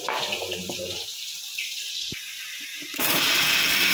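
Small clinks and handling sounds, then about three seconds in an electric kitchen mixer grinder is switched on and runs loud and steady.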